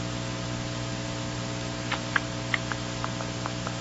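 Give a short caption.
Steady electrical mains hum.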